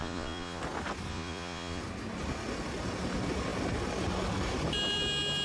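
KTM Duke 250's single-cylinder engine running at highway speed under the rider, mixed with heavy wind rush on the microphone. About four and a half seconds in, a steady high-pitched tone joins and becomes the loudest sound.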